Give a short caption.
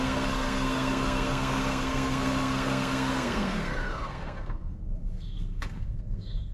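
Electric blender running steadily, blending chopped fruit with water and sugar.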